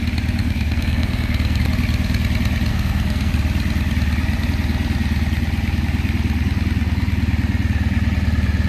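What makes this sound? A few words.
motorcycle exhaust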